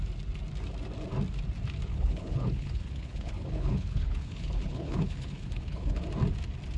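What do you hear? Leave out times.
Rain on the windshield, heard from inside the cabin of a Toyota RAV4 on the move, over a steady low road and engine rumble.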